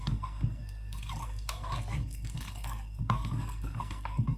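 A runny butter mixture being stirred by hand in a plastic bowl, with irregular soft knocks and wet stirring noises as the utensil works round the bowl, over a steady low hum.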